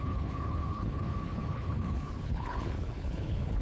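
Wind buffeting the microphone, a low rumbling noise throughout, with a thin steady tone running underneath that stops a little past halfway.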